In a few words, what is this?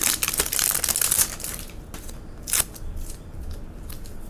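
plastic wrap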